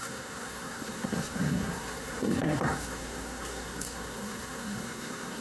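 Two sharp metallic clicks close together about two and a half seconds in, with a fainter click a second later, as small pliers work a contact pin into a PGA ZIF socket.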